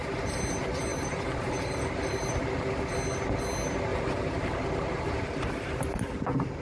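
A lightning detector beeping high-pitched double beeps, three pairs in the first four seconds; each pair signals a lightning strike within 15 miles. Underneath is a steady hiss of rain, and a sharp knock with a few softer taps comes about six seconds in.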